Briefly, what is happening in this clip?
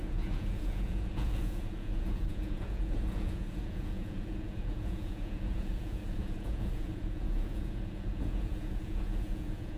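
KiHa 40 diesel railcar running under power, heard inside the cabin: its original non-direct-injection DMF15HSA six-cylinder diesel drones steadily, in torque-converter drive, over the rumble of the wheels.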